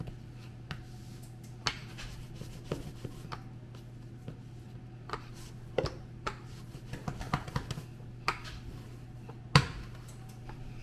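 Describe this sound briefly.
Irregular knocks and clicks of kitchen work with utensils on a countertop over a steady low hum.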